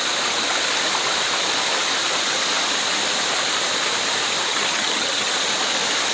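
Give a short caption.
Shallow mountain stream running and splashing over rocks in a steady, even rush of water.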